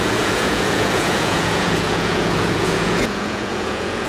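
Steady low engine hum and traffic noise from buses idling at the kerb. A single sharp click about three seconds in, after which the hum is a little quieter.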